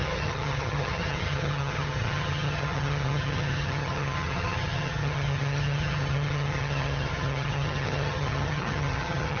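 Roomba 620 robot vacuum running: a steady hum of its vacuum motor and brushes, louder for most of the middle as it passes close by. A single sharp click near the end.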